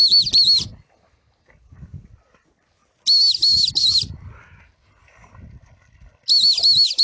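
Handler's dog whistle blown in three bursts of three or four short, shrill pips a few seconds apart, a recall signal to a dog coming back with a retrieve. Faint low rustling in between.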